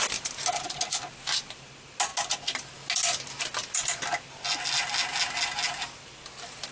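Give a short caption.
Clicks and knocks of a machine vise being tightened and tools being handled.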